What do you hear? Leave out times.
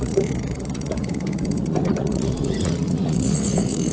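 Small spinning reel being wound against a hooked trevally, its gears ticking as the line comes in, over a steady low engine hum.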